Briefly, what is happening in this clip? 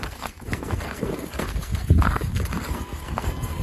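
Footsteps on packed snow and straw: people's boots and a dairy cow's hooves walking along in an irregular run of steps.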